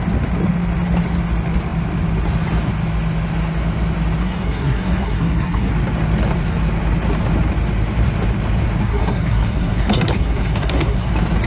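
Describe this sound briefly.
Scania OmniCity double-decker bus under way, heard from inside the passenger saloon.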